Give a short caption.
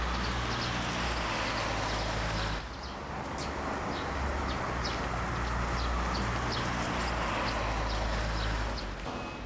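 Outdoor city ambience: a steady traffic hum with many short, high chirps.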